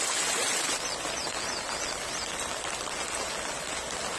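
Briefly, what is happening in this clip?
Shallow monsoon floodwater flowing fast over a stream bed, with rain.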